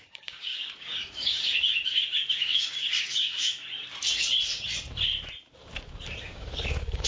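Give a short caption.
Pet budgerigars chirping and chattering, with several short bursts of wing flapping.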